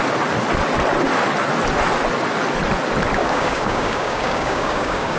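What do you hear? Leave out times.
River water rushing loudly and steadily, with scattered low thumps.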